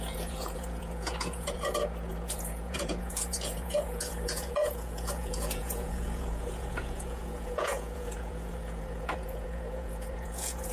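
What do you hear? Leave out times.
Broth simmering in a nonstick wok while rice is stirred and folded in with a black plastic spatula: a steady wet bubbling over a constant low hum.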